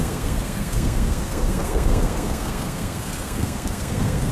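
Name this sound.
thunderstorm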